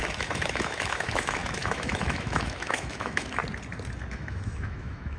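Crowd applauding: a dense patter of hand claps that thins out and dies away about three and a half to four and a half seconds in.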